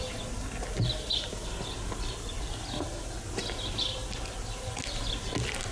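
Footsteps on a concrete walkway: a few irregular steps about a second apart, with small birds chirping faintly in the background.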